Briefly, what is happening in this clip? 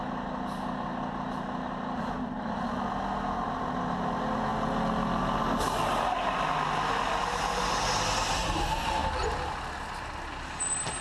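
Fire engine's diesel engine running and growing louder as the truck pulls out of the station bay, its pitch rising and falling as it revs.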